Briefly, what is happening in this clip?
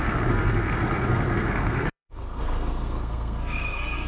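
Mercury outboard motor running with a heavy low rumble.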